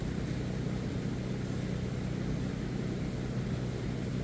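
A steady low hum with an even hiss over it, unchanging, with no distinct knocks or impacts.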